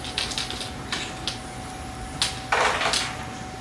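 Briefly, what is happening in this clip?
Two cats play-wrestling on a carpet: irregular soft scuffles, taps and rustles of paws and bodies.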